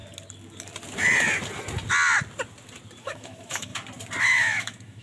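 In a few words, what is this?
crow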